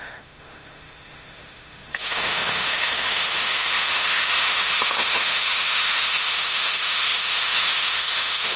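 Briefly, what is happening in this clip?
Chopped tomatoes sizzling loudly in hot oil in a metal wok, being sautéed and stirred with a metal spoon that scrapes and clicks against the pan.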